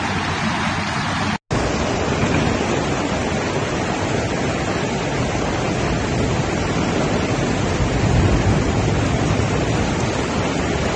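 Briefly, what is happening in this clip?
Steady hiss of heavy rain and rushing floodwater.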